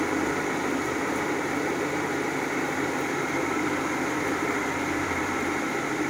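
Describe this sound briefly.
Steady hum and whir of a running machine, such as an electric appliance motor.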